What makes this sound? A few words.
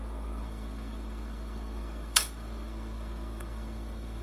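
toaster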